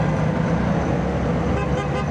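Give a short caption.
A column of Trabant cars driving past one after another, their two-stroke engines running.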